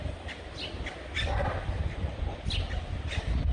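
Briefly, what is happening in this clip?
Outdoor ambience.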